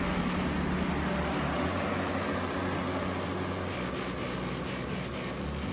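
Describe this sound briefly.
Diesel engine of a Champion motor grader running loud and steady, its low drone shifting slightly in pitch a few times.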